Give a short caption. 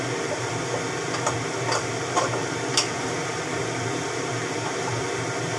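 Steady hum and hiss of stovetop cooking, with a dozen or so light knocks of a wooden spatula against the pans as food is stirred.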